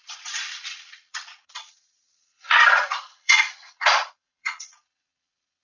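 Wicker basket of fresh perilla leaves handled and shaken over a kitchen sink: a run of short rustles and knocks, the three loudest about halfway through.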